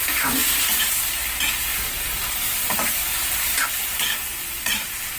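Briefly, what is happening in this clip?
Shrimp frying in butter with garlic and onion in a metal wok: a loud steady sizzle, with repeated scrapes and clinks of a metal spatula stirring them.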